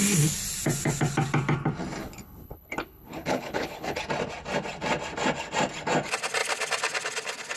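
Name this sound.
jeweler's saw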